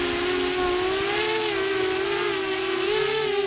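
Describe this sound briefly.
Flite Test FT250 mini FPV quadcopter's electric motors and propellers whining steadily.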